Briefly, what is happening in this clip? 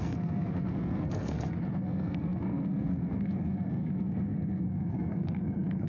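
Steady wind rumble and tyre noise from a Dualtron Thunder electric scooter riding along an unpaved path, with a faint motor whine that rises and falls with speed and scattered small clicks.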